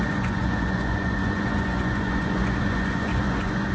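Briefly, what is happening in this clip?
Vacuum truck running steadily, its engine and vacuum system drawing air through a suction hose lowered into a storm drain inlet: a constant drone with a steady whine on top.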